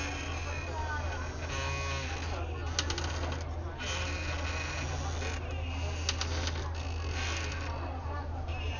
sea room, Novigrad, Croatia - moody tales
built in closet, open windows
13 July